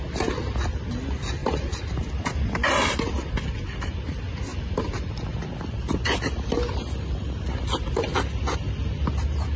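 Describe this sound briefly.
A tennis rally on a clay court.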